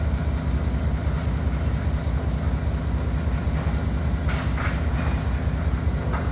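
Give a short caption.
Steady low engine drone heard from inside a lorry cab parked on a ferry's vehicle deck, with a few faint metallic clanks from the crew chaining the lorry down.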